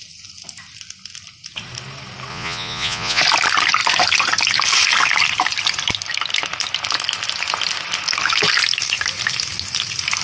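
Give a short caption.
Raw peanuts deep-frying in hot oil in a mesh strainer.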